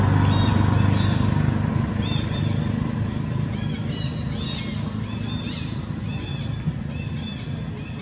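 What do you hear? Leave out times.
A motor vehicle passing on the road.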